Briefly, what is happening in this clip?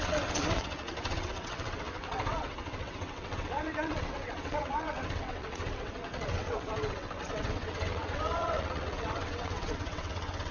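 Diesel engine of an ACE 14XW mobile crane running steadily under a hubbub of many voices.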